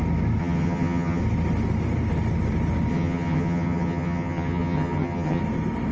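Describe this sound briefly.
Passenger ferry boat's engine running steadily under way: a low, even drone with a faint steady whine above it.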